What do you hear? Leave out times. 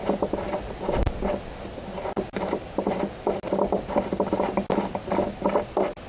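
Steel cylinder of a hand-built model steam engine being worked by hand onto its piston.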